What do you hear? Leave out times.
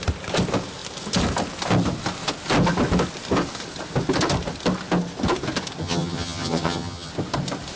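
Hailstones pelting a car's roof and windscreen during a severe hailstorm.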